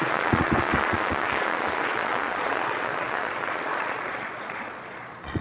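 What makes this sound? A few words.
applause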